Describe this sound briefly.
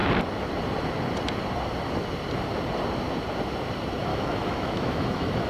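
Wind buffeting the camera microphone, a loud, steady rushing noise.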